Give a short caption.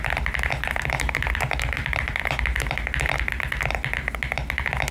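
Steady typing on a Zuoya GMK67 mechanical keyboard with KTT Kang White linear switches, XDA keycaps and a three-layer tape mod on the case, giving a thocky keystroke sound. There are a few brief pauses in the typing.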